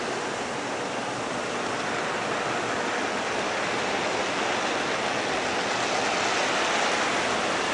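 Lionel O-gauge model trains running: a steady whirring rumble of the locomotives' motors and steel wheels on the track, growing a little louder as the train passes close.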